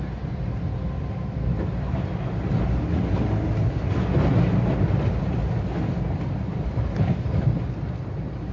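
Steady low rumble inside the cabin of a Maruti Suzuki Swift Dzire driving slowly through floodwater: engine running, with water washing against the tyres and underbody. The noise swells a little about halfway through and again near the end.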